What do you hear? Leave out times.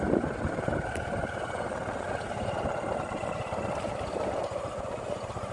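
Motorcycle engine running steadily while riding along a rough gravel road, with constant road rumble.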